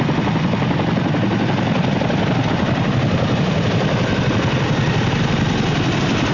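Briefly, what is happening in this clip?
CH-47 Chinook tandem-rotor helicopters flying with underslung loads.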